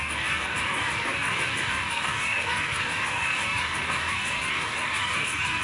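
Large diesel forklift's engine running steadily as it carries a road roller on its forks, with a fast, even high ticking over the engine sound.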